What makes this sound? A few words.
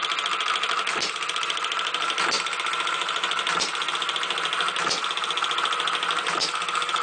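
model engine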